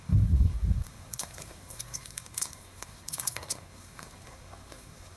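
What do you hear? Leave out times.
Hands pressing and handling a clear-tape squishy cube: short crackling and crinkling of the sticky tape.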